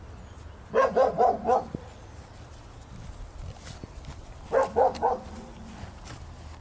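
A dog barking in two quick runs of about four barks each, the first about a second in and the second a few seconds later.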